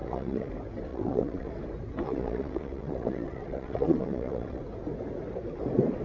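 A kayak being paddled through calm shallow water: the paddle blades dip and splash about every two seconds while water gurgles and laps against the hull, over a steady low rumble.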